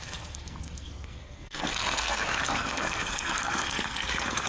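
Water from a garden hose trickling and splashing into a shallow rock-lined pond. It is faint at first, then louder from about two seconds in, with many small splashes.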